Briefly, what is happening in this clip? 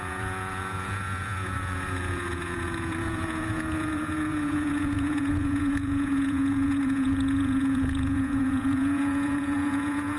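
Motorcycle engine at speed, heard from its own onboard camera: the note rises and falls through the bends and drops abruptly at a few gear changes.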